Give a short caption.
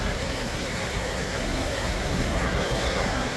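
Surf breaking on a sandy beach, mixed with wind buffeting the microphone: a steady rushing noise with no distinct events.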